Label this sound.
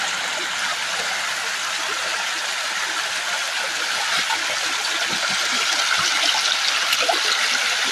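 waterfall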